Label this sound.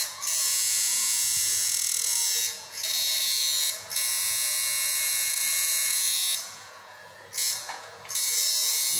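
tattoo machine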